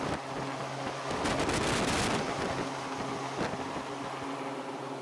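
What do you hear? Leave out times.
Shop-built 24-inch box fan on a 1 hp three-phase electric motor running at full speed, a steady hum under loud rushing air.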